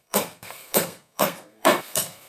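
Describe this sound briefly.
A mallet striking a pricking iron (stitching chisel) to punch stitch holes through a leather tab.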